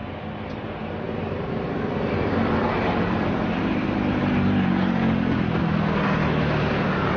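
Jet engines of a Boeing 737-500 rolling along the runway after touchdown, swelling to their loudest about halfway through and then easing a little. A low hum under the engine noise falls slightly in pitch.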